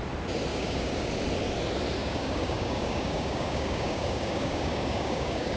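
Steady rush of river water pouring below a spillway, an even wash of noise that turns hissier about half a second in.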